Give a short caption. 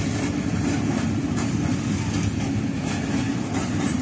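Freight train of flat wagons rolling past close by behind an ST44 diesel locomotive, with a steady low rumble. Wheels click repeatedly over the track throughout.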